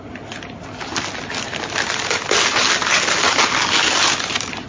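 Paper packaging crinkling and crackling as a gift is unwrapped by hand. It starts about a second in, grows loudest in the second half, and stops shortly before the end.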